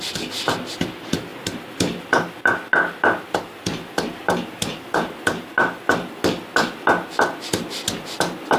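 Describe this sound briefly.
Pestle pounding peeled garlic cloves in a mortar to crush them into a paste.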